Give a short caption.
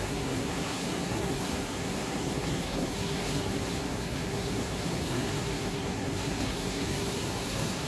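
Machinery of a pellet production line running steadily, with its drum dryer and air-handling fans: an even rushing noise with a steady hum underneath.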